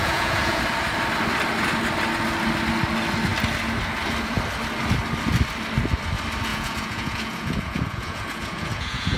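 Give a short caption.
John Deere 6155R tractor's six-cylinder diesel running under load while it pulls a Pöttinger Torro loader wagon, with the wagon's pickup and rotor whirring as they gather cut grass.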